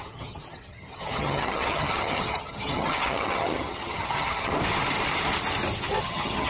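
Rushing hiss of wind through tree leaves, swelling and easing in gusts, with two sharp knocks about two and a half and four and a half seconds in as a roof beam is lowered.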